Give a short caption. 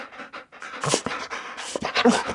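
A dog panting: a long run of quick short breaths.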